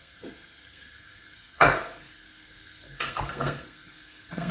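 Cookware and kitchen utensils being handled: one sharp knock about two seconds in, then softer clattering.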